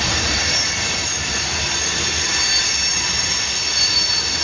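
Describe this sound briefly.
Freight train cars rolling past with their steel wheels screeching in several high-pitched squeals over the low rumble of the cars, a screech the uploader puts down to the train going over a switch.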